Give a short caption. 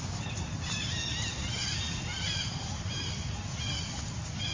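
Birds chirping.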